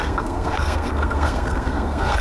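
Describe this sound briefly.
Crunching footsteps over dry leaves and burnt grass, with a steady low wind rumble on the microphone.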